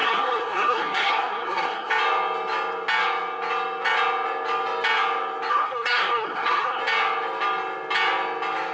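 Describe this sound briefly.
Church tower bells ringing a Spanish repique.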